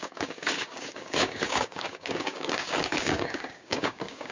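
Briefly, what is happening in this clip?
Kraft paper mailing bag crinkling and rustling as it is pulled open and handled, with irregular crackles.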